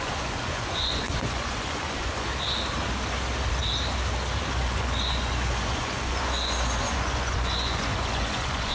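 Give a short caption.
Shallow stream running over rocks.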